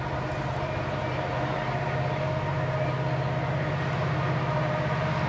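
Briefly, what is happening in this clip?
EMD SD70ACC and SD70ACe diesel-electric locomotives pulling hard up the grade.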